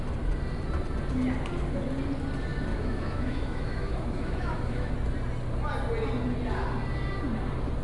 Taipei, Taiwan - Walking into the MRT
Walking into the MRT, Sony PCM D50 + Soundman OKM II
Taipei City, Taiwan, 24 May